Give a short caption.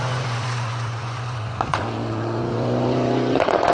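Rally car engines at full throttle on a snowy stage, revving up and dropping through gear changes as the cars pass one after another.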